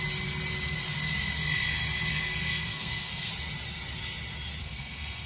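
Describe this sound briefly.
Airbus A320's jet engines running as the airliner rolls past.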